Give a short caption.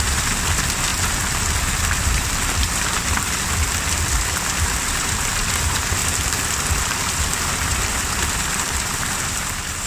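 Heavy rain pouring onto the open sea surface: a steady, dense hiss with a low rumble underneath.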